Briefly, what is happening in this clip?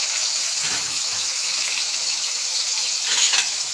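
Sliced onions frying in hot oil in a kadhai, a steady sizzling hiss, with a couple of brief louder scrapes from a spatula stirring them.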